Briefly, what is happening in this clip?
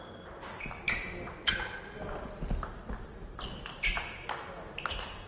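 A table tennis ball being struck by rackets and bouncing on the table in rallies.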